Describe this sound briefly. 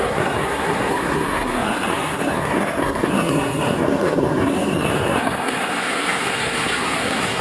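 Wind rushing over a camera mounted on the wing of an RC model plane in flight, with a faint motor and propeller hum that comes and goes.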